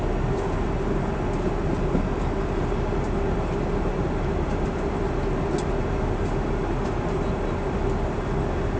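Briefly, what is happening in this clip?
Steady cabin noise of an Airbus A330-900neo airliner in cruise, heard from a window seat beside its Rolls-Royce Trent 7000 engine: an even rush of airflow and engine noise with a steady droning hum.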